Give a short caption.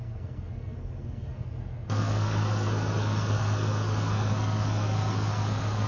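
Cirrus SR22's six-cylinder piston engine and propeller running at low power on the ground as a quieter low hum.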